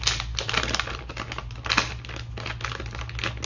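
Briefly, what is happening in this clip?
Clear plastic packaging bag crinkling and crackling in a dense run of clicks as a cable is pulled out of it, with a few light knocks as the cable and a plug-in power adapter are handled and set down on a table.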